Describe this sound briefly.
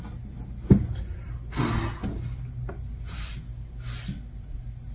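Wooden boards of a glued-up box being handled on a workbench.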